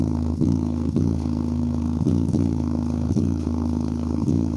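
JBL Flip 5 portable speaker's woofer playing a bass-boosted track near full volume in low frequency mode. Deep bass notes hit about twice a second.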